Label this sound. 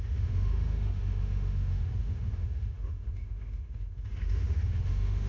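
car engine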